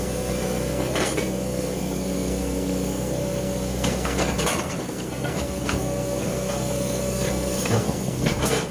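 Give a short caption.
Sumitomo S265 excavator's diesel engine running steadily, heard from the operator's cab.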